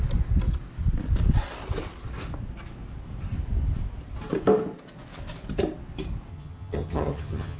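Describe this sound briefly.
Metal parts of a pellet grill's folding front shelf being handled and unpacked: irregular clanks, clinks and knocks.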